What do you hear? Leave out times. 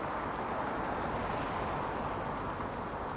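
Road traffic noise.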